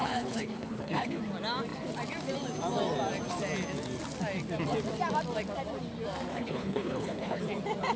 Square du Vert-Galant, Place du Pont Neuf, Paris, Frankrijk - Conversations in the park
General atmosphere and conversations in a very crowded Square Du Vert - Galant, a tiny park on the very edge of Île de la Cité in Parijs.